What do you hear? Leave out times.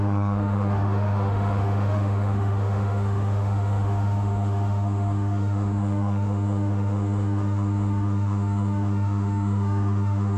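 Airboat's engine and large air propeller running at speed: a loud, steady drone with a strong low hum that holds its pitch throughout.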